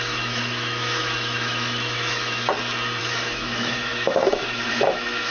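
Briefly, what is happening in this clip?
Kuvings commercial slow juicer's 200-watt motor running with a steady hum as it presses juice.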